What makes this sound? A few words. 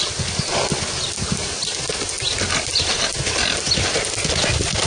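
horse hooves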